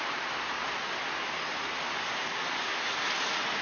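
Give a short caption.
Steady road-traffic noise from cars passing through a junction below: an even hiss of tyres and engines with no horns.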